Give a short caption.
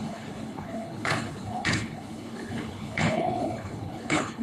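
Rolling pin worked back and forth over dough on a plastic board, its plastic sleeve and handles knocking and clacking against the board at irregular intervals.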